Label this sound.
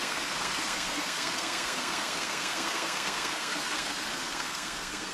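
stream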